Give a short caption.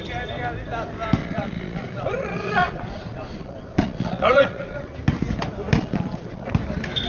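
A volleyball being struck by players' hands and arms during a rally: about a dozen sharp slaps at uneven intervals, with players' short shouts between the hits.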